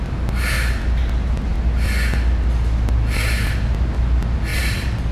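A woman's sharp, forceful breaths, four in all, evenly spaced a little over a second apart. They are paced by her exertion in side-plank leg lifts, one breath per rep. A steady low hum runs underneath.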